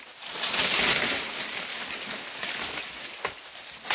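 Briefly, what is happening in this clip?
Chopping: a series of sharp strikes at uneven intervals.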